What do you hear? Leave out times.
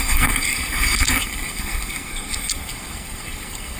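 Dry oak leaves and twigs crackling and scraping against the head-mounted camera as it is pushed through dense brush.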